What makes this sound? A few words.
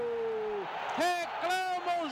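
commentator voice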